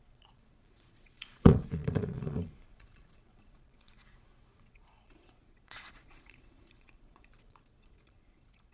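A sudden thump about one and a half seconds in as a cheese shaker is set down on a wooden table, followed by about a second of handling noise. After that come faint clicks and scrapes of a metal fork mixing spaghetti in a ceramic bowl.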